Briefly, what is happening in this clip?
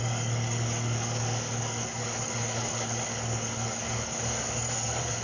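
Steady low machine hum with an even hiss above it, like a fan or small motor running.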